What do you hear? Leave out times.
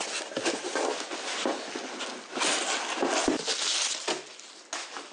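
Packaging rustling and crinkling as it is handled, with a few sharp knocks.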